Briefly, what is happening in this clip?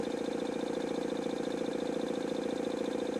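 Vintage Atlas sewing machine running under its foot pedal.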